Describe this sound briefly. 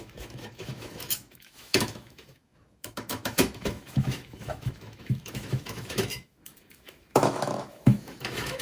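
Screwdriver and gloved hand working the front USB port board and its cable loose from a desktop PC's steel chassis: irregular clicks, taps and scrapes of metal on plastic and sheet metal.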